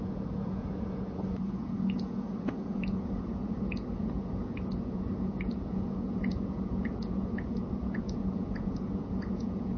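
Tiny bubbles popping and fizzing as a chocolate gingerbread-man figure melts into a mug of milk, with scattered faint pops about one or two a second over a steady low hum.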